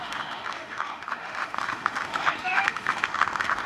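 Scattered hand-clapping from footballers and a small crowd at full time, growing denser from about halfway through. Distant voices call out over it.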